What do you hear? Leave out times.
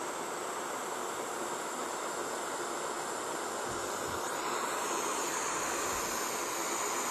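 Air hissing steadily out of the open valve hole of a deflating exercise ball.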